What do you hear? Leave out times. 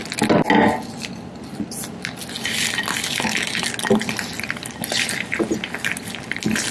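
Wooden spatula scraping and pushing an omelette around a nonstick frying pan, with the soft hiss of the egg cooking and many small clicks of handling.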